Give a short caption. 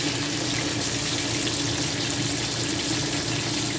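Oil sizzling steadily around pompano pieces shallow-frying in a pan, with fine crackling throughout.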